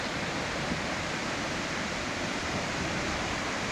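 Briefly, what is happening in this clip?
Steady rushing of a river in full flood, fast muddy water running hard, with wind noise on the microphone.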